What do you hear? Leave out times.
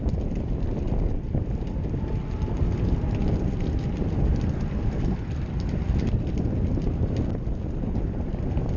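Steady wind rushing over the microphone of a camera riding on a moving road bicycle, with scattered light clicks and rattles.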